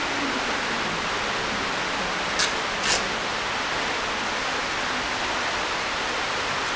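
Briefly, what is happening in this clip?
A steady, even hiss of background noise.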